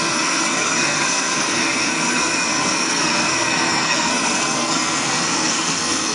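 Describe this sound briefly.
Gas brazing torch flame burning with a steady hiss while a copper access-valve joint on a refrigerator compressor is being brazed.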